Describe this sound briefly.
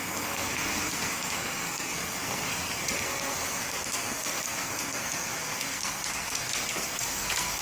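Model tram running along its track: the small electric motor and wheels give a steady running noise.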